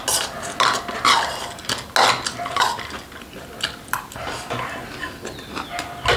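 Metal spoon clinking and scraping against a bowl as a person scoops up and eats a snack, with a series of separate sharp clicks throughout.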